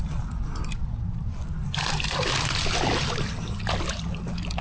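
Water splashing and sloshing as a hooked fish is reeled in through the pond surface, picking up about two seconds in, over a steady low rumble.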